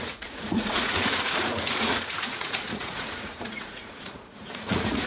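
Brown kraft packing paper rustling and crinkling as it is pulled out of a cardboard shipping box. It is heaviest over the first three seconds, dies down around four seconds in, and picks up again briefly near the end.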